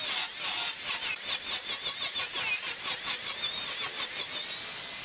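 Angle grinder carving wood: a steady high motor whine whose pitch wavers up and down as the disc bites into the wood and eases off, over a rough grinding noise.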